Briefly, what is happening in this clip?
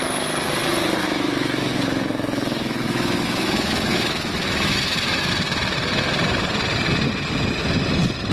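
Military helicopter flying low overhead in an air display, its rotor chopping steadily and its engine note shifting as it passes.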